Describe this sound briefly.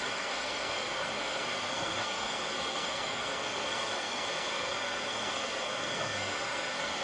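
Embossing heat gun blowing steadily, held over a paper tag to melt clear embossing powder into a glossy coat.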